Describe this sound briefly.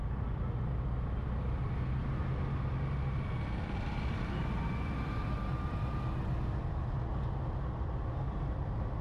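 Ride-along sound from a motorcycle in city traffic: a steady run of engine and wind noise.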